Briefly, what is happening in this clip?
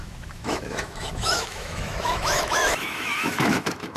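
Radio-controlled cars crashing and tumbling on dirt.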